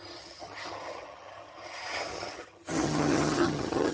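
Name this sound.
balloon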